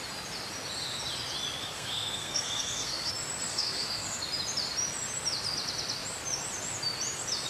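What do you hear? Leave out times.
Steady rush of a waterfall of many thin streams of spring water seeping over a rock face. Over it a small bird sings fast, high twittering phrases in two long spells.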